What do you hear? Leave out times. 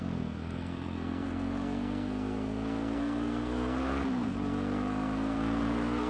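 Yamaha WR155R's single-cylinder engine pulling through the gears while riding in traffic: the pitch climbs steadily and falls away sharply at each gear change, several times. Wind on the microphone runs underneath.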